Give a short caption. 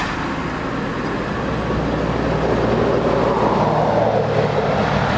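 Exhaust of a 2007 Lincoln Town Car's 4.6-litre V8 with all four catalytic converters cut out, still on its factory mufflers and H-pipe. It runs at a steady idle.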